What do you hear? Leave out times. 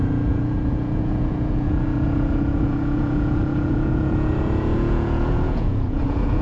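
Motorcycle engine running under way, heard from the bike itself over a steady rush of wind and road noise.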